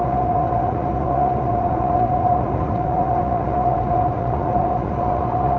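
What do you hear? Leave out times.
Steady engine and road noise inside a vehicle cruising on a highway, with a constant high whine running over it.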